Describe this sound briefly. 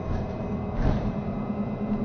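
Inside a moving trolleybus: the electric traction drive whines in steady high tones, some sliding in pitch as the speed changes, over road rumble with a few knocks and rattles of the body.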